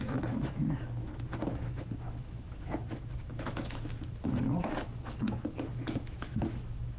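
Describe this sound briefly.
A small plastic safety box cutter scraping and picking along packing tape on a cardboard box, with irregular clicks, taps and cardboard rustles; the cutter is not getting through the tape.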